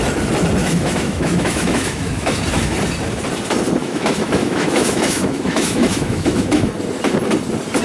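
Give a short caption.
Passenger train running along the line, heard from beside the carriage: a steady rumble of wheels on rails with rapid clicking and clattering over the rail joints.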